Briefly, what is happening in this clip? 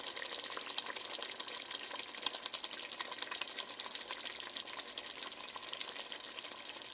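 Thick tomato sauce boiling hard in a saucepan.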